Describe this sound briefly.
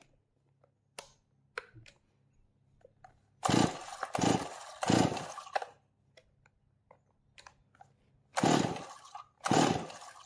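Stihl MS260 two-stroke chainsaw being pull-started.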